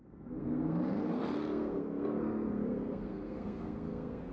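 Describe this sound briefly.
V8 engine of a Ford F-150 Raptor being revved hard as the truck is driven through mud, its exhaust note rising and falling in pitch several times.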